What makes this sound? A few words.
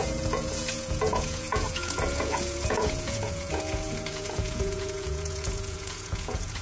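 frying bacon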